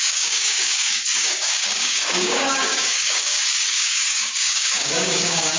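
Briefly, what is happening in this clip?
Compressed-air spray gun hissing loudly as it sprays wood polish, in long blasts broken by brief pauses on the trigger.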